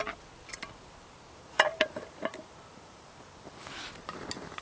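Camping cookware clinking and knocking as it is handled: a few sharp metallic clinks, one with a brief ring, then a soft rustling noise near the end.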